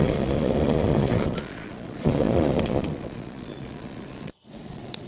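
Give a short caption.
A person blowing hard into a smoky wood fire of wet twigs to get it going.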